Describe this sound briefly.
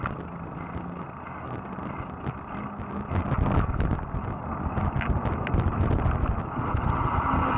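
Riding noise from a fat-tire e-bike: wind rumbling on the microphone and tyre noise, with scattered clicks and rattles.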